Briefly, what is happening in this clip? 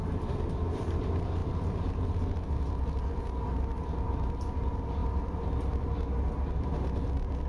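A car driving on a wet road, heard from inside the cabin: a steady engine hum and road rumble, with the low rumble shifting a couple of times.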